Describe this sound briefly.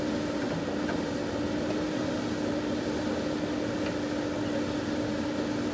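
JCB backhoe loader's diesel engine running steadily under working load as the backhoe arm digs soil, a constant droning tone.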